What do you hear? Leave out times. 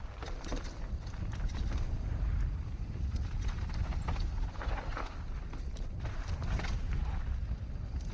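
Wind buffeting a helmet-mounted camera's microphone as a Scott Genius full-suspension mountain bike descends dry, rocky dirt singletrack at speed. The steady low rumble of the wind is broken by irregular clicks and rattles from the bike and its tyres over rough ground.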